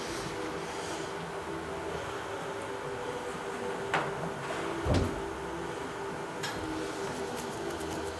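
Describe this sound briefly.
Lecture-room background noise while the audience works quietly.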